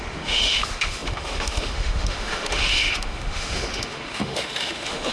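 Wind rumbling on the microphone, with short splashes of water as a hooked fish thrashes at the surface beside the landing net.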